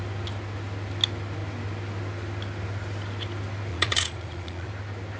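Steel gear parts of a dismantled car gearbox clinking as they are handled: a single clink about a second in, then a quick cluster of louder, ringing metal clinks a little past halfway. A steady low hum lies underneath.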